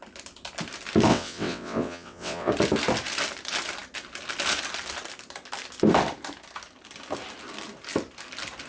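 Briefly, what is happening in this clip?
Clear plastic packaging bag crinkling and rustling as a toy sink's faucet part is unwrapped.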